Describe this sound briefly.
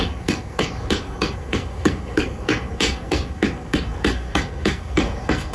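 Fight reflex ball, a ball on an elastic cord tied to a headband, being punched over and over.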